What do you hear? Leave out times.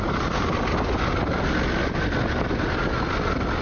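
Steady road noise from a moving vehicle, with wind rumbling on the microphone and a faint whine that drifts slightly up and down in pitch.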